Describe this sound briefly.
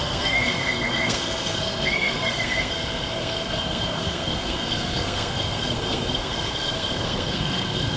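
Forest ambience.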